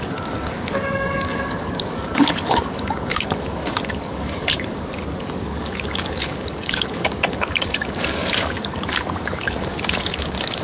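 Hands squelching and scooping through shallow muddy water, with irregular wet splashes and drips that come thicker in the last couple of seconds.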